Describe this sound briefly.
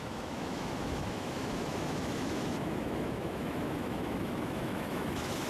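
Whitewater river rapids rushing steadily, heard from a raft riding through them, with wind buffeting the microphone.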